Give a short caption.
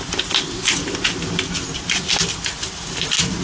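A paper sachet of ground white pepper being handled and torn open: faint, irregular crinkles and small rips.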